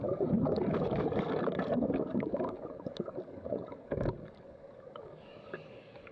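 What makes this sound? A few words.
scuba bubbles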